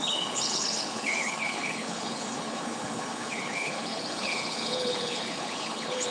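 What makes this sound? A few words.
birds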